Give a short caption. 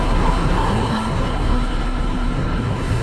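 Steady low rumble of a ship's engine, with faint sustained tones running over it.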